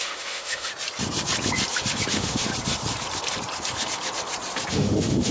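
Hands scrubbing and rubbing a squirrel carcass in a steel pan of water, a quick run of rubbing strokes that starts about a second in and grows louder near the end.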